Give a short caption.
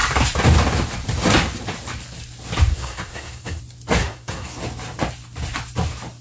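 A large dog and a puppy play-fighting on a plastic tarp: irregular scuffling, tarp rustling and knocks, mixed with dog vocal sounds.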